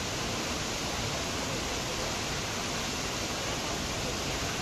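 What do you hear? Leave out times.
Düden waterfall pouring into its plunge pool: a steady, unbroken rush of falling water.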